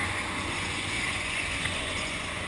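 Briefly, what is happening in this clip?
Go-kart motor running at speed, its pitch rising and falling again and again as the kart accelerates and slows through the corners, over a steady rushing noise.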